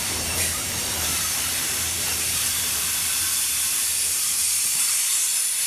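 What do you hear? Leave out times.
Loaded coal hopper cars of a long freight train rolling past: a steady rumble and clatter of steel wheels on rail, with a high-pitched wheel squeal held over it.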